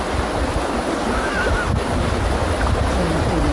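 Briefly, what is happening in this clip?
Wind rumbling and buffeting on the microphone outdoors.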